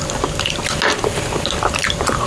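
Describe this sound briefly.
Mouth sounds of chewing mango popping boba and honeycomb: scattered small wet pops and clicks as the pearls burst.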